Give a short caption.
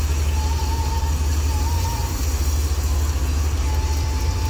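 Road and engine noise inside a moving car's cabin at highway speed: a steady low rumble.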